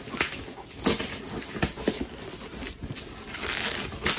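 Plastic bubble wrap around a parcel crinkling and crackling under the fingers in irregular bursts, with a few sharper clicks, loudest near the end.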